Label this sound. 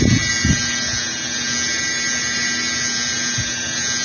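tattoo machine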